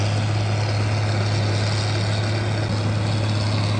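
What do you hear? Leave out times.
Steady machine noise with a strong low hum that holds constant throughout, unchanging in pitch and level.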